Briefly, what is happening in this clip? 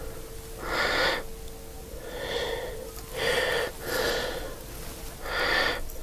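A person breathing close to the microphone, about eight short breaths at uneven intervals, over a faint steady hum.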